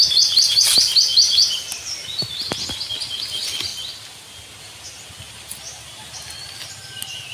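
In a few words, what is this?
bird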